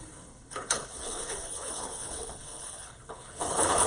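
A pull-down graph-grid chart being drawn down from its spring roller above a chalkboard: a click about a second in, then the rustle and whir of the sheet unrolling, louder near the end.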